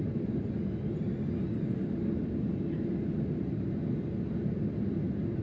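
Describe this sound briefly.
Steady low roar inside the cabin of a Boeing 737-800, from its CFM56 jet engines and the aircraft's running systems.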